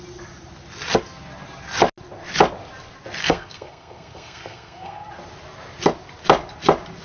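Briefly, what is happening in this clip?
Large cleaver chopping red cabbage on a thick round wooden chopping board, each stroke a sharp knock of the blade into the wood. Four strokes come spread out.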